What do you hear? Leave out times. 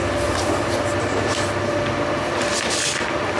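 Dog eating kibble from a plastic bowl: a few scattered crunches and clicks against the bowl.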